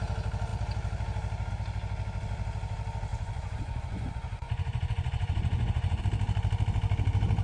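Mahindra Jivo 245 DI 24 hp two-cylinder diesel tractor engine chugging steadily under ploughing load, its firing pulses clearly separate. The engine gets louder about halfway through.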